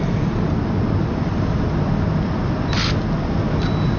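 A steady low mechanical drone, with one short burst of a DeWalt cordless impact driver spinning a bolt on the tractor's rear-end cover about three seconds in.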